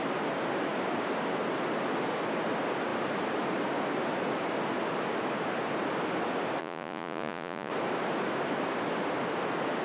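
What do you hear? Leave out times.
Steady hiss of an FM receiver tuned to the ISS SSTV downlink on 145.800 MHz with the squelch open and no signal yet, only noise.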